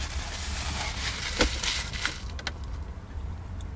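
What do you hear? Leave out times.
A man chewing crunchy beer-battered fried fish with tartar sauce.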